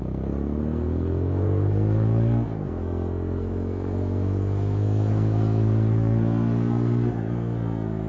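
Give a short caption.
TVS Apache RTR 200 4V's single-cylinder engine under way, its revs climbing and falling with many gear changes.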